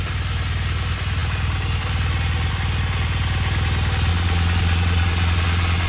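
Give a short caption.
BMW R1200 GS motorcycle's flat-twin boxer engine idling steadily.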